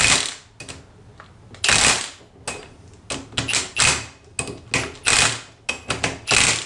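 Cordless driver with a socket run in a dozen or so short trigger bursts, each a quick rattling burst, driving the ring-gear bolts into a Honda K-series AWD differential.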